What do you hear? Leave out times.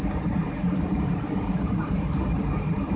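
Steady cabin noise of a jet airliner descending on approach to land: an even, low rumble of engines and airflow heard from inside the cabin.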